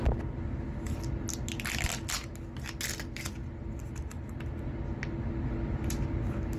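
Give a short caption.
A hand working the screw cap of a bottled coffee.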